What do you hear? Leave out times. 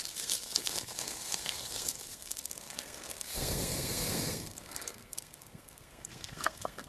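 Twigs and kindling rustling and crunching as a small campfire is laid and coaxed alight.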